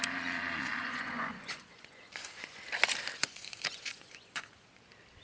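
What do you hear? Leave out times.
A cow mooing.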